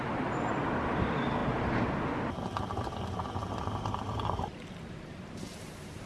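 Steady outdoor background rush, then from about two seconds in, the crackling sputter of a stovetop moka pot brewing on a gas burner, which gives way near the end to a faint stream of coffee poured over ice in a glass.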